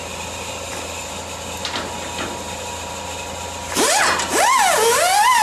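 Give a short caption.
Small air tool on an air hose running with a zzz, zzz sound: a steady, quieter whir.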